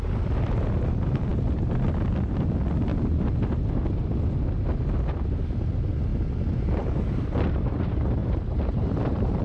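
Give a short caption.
Steady wind noise buffeting the microphone of a moving motorcycle, a dense low rumble throughout.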